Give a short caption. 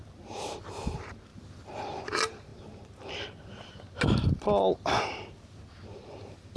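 Water sloshing and splashing with scattered knocks and clinks as a mud-caked magnet-fishing find is rinsed off in the canal.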